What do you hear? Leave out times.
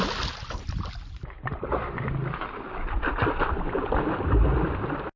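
A large hooked gar thrashing at the surface beside a bass boat, splashing water hard and continuously.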